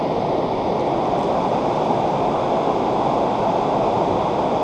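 Steady rush of fast-flowing floodwater, an even noise without pitch.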